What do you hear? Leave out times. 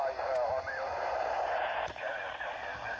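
Amateur radio operators' voices relayed through the AO-91 satellite's FM downlink and heard from a Yaesu FT-470 handheld's speaker: thin, hissy radio speech from a busy pass.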